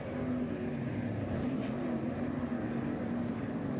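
Several sprint car engines running hard on the track, a loud, steady drone that wavers a little in pitch as the cars circle.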